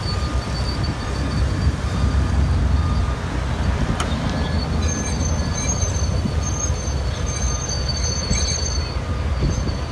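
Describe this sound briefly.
Heavy diesel dump truck engines running at low speed, a steady low rumble.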